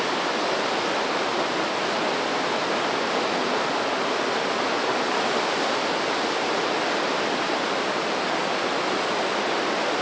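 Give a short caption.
Fast-flowing Breitach mountain river rushing through a rocky gorge: a steady, unbroken roar of water.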